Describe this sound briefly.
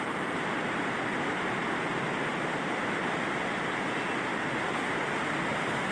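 Steady rain falling on the plastic-film roof of a greenhouse, heard from inside as an even, unbroken hiss.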